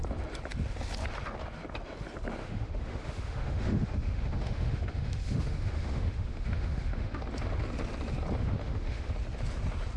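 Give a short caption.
Wind buffeting a mountain bike rider's action-camera microphone over the rumble of tyres on a dry dirt trail, with scattered clicks and rattles from the bike over bumps.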